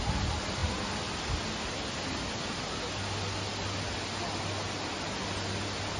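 Tall indoor waterfall pouring down an artificial planted mountain: a steady rush of falling water.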